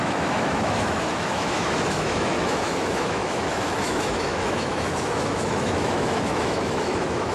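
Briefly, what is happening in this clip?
Chicago 'L' Brown Line train of stainless-steel cars running on the elevated track and passing close by as it comes into the station: loud, steady noise of wheels on the rails.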